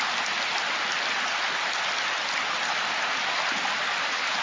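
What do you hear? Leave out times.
Steady rain-like hiss with a few faint scattered ticks.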